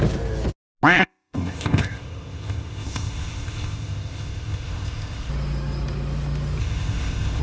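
A car's electric power window running, over the steady low hum of the idling car. About half a second in, a brief loud sound cuts in between two short gaps of dead silence.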